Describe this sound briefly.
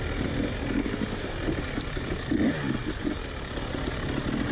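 Enduro dirt bike engine under way on a rough trail, revving up and easing off again and again.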